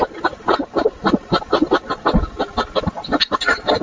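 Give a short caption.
Close-miked chewing of green grapes bitten off a skewer: a quick, irregular run of wet clicks and squelches from the mouth.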